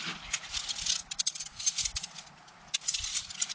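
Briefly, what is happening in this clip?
Shock-corded aluminium pole of a Hilleberg Akto tent being unfolded.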